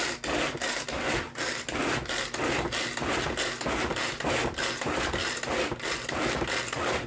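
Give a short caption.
Tupperware Power Chef pull-cord chopper worked with quick, repeated pulls, its cord rasping out and back as the spinning blades chop cabbage.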